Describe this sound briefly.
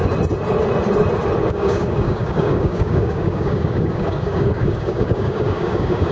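A train of vintage passenger cars rolling past on the rails: steady wheel-on-rail noise.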